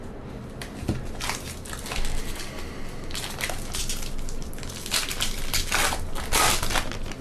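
Foil wrapper of a baseball card pack crinkling as it is torn open by hand, with a sharper rip near the end.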